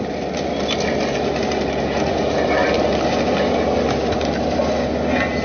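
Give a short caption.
Forestry forwarder's diesel engine running under load as it drags a pair of toothed disc trenchers through the forest floor to prepare the soil for replanting.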